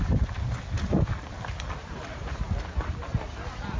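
Wind buffeting the microphone as a steady low rumble, with footsteps on a gravel path and scattered crowd voices, one short voice about a second in.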